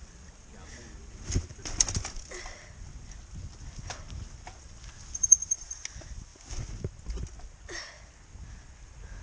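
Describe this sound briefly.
A mountain bike rides over wooden boardwalk planks and a dirt trail: wind rumble on a helmet-mounted mic, tyre noise and frequent knocks and rattles of the bike over bumps. Short high-pitched squeals come in a few times.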